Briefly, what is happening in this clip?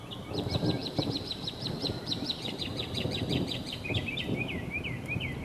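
Songbirds chirping: quick trills and repeated slurred chirp phrases.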